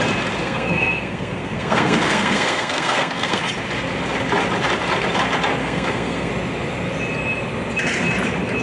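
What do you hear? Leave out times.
Excavator engine running steadily as its bucket breaks up a wood-framed house, with crashes of splintering timber and falling debris.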